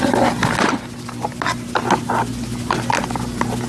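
Scissors cutting an RC toy free of its plastic packaging and the packaging being handled: irregular sharp clicks and snips with light rustling.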